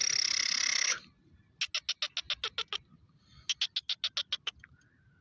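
Black francolin calling: a harsh rasping burst lasting about a second and a half, then two quick runs of sharp clicking notes at about eight a second.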